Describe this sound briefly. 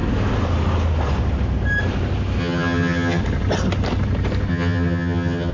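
Dirt-bike engine running steadily and deep.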